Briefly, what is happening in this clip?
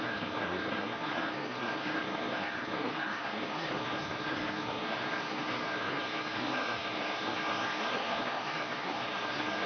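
Heavy construction vehicle's diesel engine running close by inside a concrete tunnel: a loud, steady engine noise with a faint whine over it.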